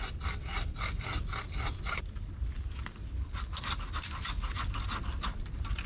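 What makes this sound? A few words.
hand saw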